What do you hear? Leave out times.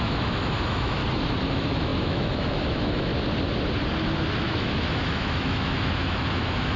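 Unlimited hydroplane's turbine engine running at racing speed, heard from onboard under heavy wind and water rush on the camera, with a thin high whine that wavers in pitch.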